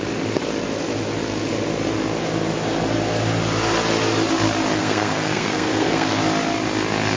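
Racing go-karts' small flathead engines running hard on a dirt track, a steady engine drone with slight shifts in pitch.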